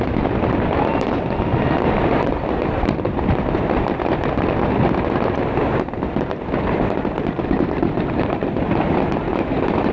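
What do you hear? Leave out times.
Fireworks going off in a dense, continuous run: many sharp bangs and crackles overlapping without a pause.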